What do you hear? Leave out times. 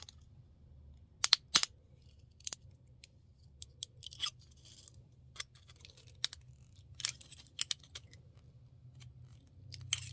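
Thin sheet tin being handled and worked with hand tools at a bench vise. Scattered sharp clicks and snaps.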